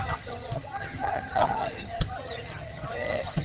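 Footballs kicked back and forth in a passing drill: several sharp thuds of boot on ball at irregular intervals, over players' shouts and calls.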